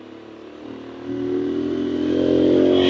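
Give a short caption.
A motor vehicle's engine passing on the road.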